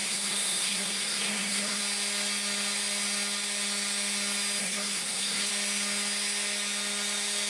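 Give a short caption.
Random orbital sander running steadily with a wooden piece pressed against its pad, giving a constant motor hum under a bright sanding hiss.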